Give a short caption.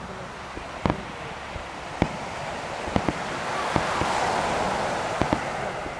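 Aerial firework shells bursting in a star mine display.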